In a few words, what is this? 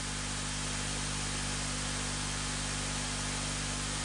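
background hiss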